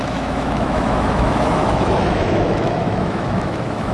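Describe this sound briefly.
Passing road traffic: DAF XF lorries and a van going by on a wet road, with diesel engine noise and tyre hiss.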